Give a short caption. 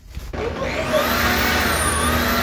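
Electric drill running, its whine gliding up and down in pitch as the speed changes.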